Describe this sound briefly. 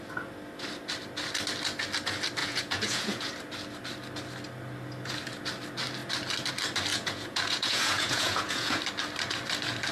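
A hand pressing and patting buttered Oreo cookie crumbs into a foil-lined pan for a cheesecake crust: rapid, irregular crackling and ticking of crumbs and crinkling foil.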